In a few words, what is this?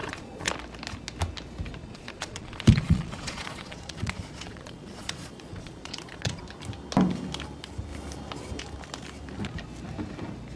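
plastic bag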